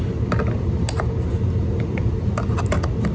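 Combination wrench working the two 8 mm carburetor nuts on a Stihl 038 chainsaw, giving scattered light metal clicks and ticks at irregular intervals, over a steady low hum.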